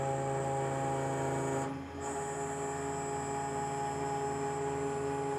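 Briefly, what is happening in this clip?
Homemade mini CNC router milling delrin.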